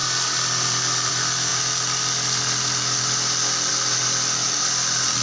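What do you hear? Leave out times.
DongCheng electric jigsaw running steadily, its reciprocating blade cutting a curved line through a wooden board.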